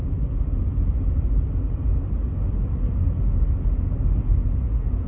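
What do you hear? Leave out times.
Volkswagen Polo GT driving, heard from inside the cabin: a steady low engine and road rumble.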